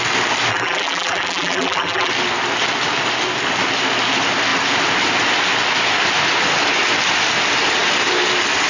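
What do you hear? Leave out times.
Lionel O27 model trains running on three-rail track: a steady, even rattle of metal wheels rolling over the rails.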